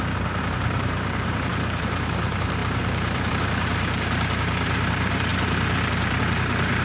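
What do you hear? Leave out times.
Blue Ford farm tractor's engine running steadily while mowing hay, growing steadily louder as the tractor approaches.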